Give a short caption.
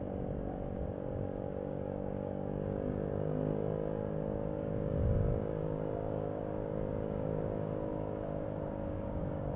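Wind buffeting a cheap helmet-mounted clip-on microphone, wrapped in paper tape against wind noise, at about 60 km/h with the visor open, over the steady drone of the motorcycle engine. The wind noise still comes through.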